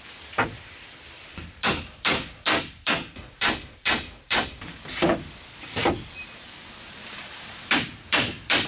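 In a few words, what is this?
wood striking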